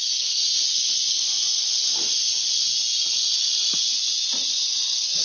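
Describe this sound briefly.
Western diamondback rattlesnake rattling continuously, a steady, even, high-pitched buzz that never lets up. Faint scattered knocks sit underneath it.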